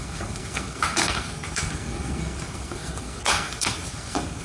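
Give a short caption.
Ratchet with a 12 mm deep socket clicking in short, irregular runs while tightening the bottom bolt of a car's distributor, with single sharper clicks in between.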